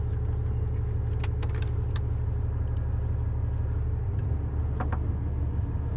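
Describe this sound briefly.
Heavy diesel truck engine idling steadily.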